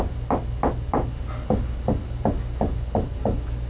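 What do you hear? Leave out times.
Whiteboard marker tapping against the board as short tick marks are drawn along graph axes.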